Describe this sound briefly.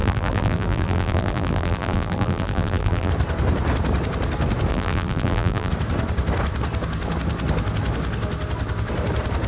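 Black Hawk helicopter running on the ground close by: a fast, steady chop of the rotor blades over a rushing noise.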